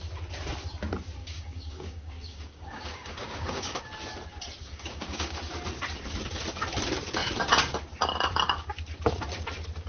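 Poultry being fed: scattered clattering and sharp knocks from the feeding gear, busiest in the second half, with chickens and other poultry calling.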